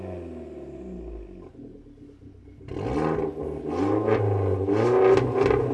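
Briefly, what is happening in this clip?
Volkswagen Golf 6 1.4 turbo four-cylinder engine through a modified valved exhaust (catalytic converter removed, flame arrestor fitted, straight pipe in place of the resonator, dual stainless tip), revved from idle.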